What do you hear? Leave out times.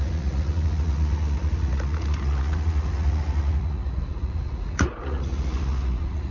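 Steady low rumble of an idling diesel truck engine. Two sharp clicks cut through it.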